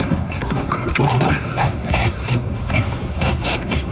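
Metal parts scraping, rubbing and clicking as a Honda Foreman 500 cylinder is worked down by hand over the piston and cylinder studs: several sharp clicks over rubbing. The cylinder is not yet sliding down freely.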